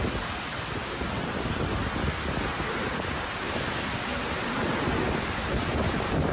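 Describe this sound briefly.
Multnomah Falls in high flow after heavy rain.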